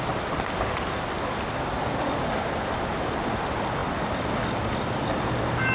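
Insects chirping in an even, repeating pattern over steady outdoor background noise. About five and a half seconds in, the horn of an approaching Norfolk Southern freight locomotive starts sounding, a steady chord of several notes, joined by the low hum of its diesel engines.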